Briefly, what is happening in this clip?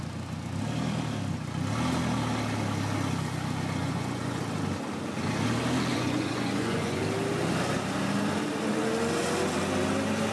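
Engine of the early Brasier racing car accelerating.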